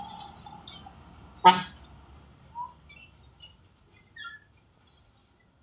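One short horn toot from a vehicle in the truck queue about one and a half seconds in, over engine and traffic noise that fades away. Faint bird chirps follow.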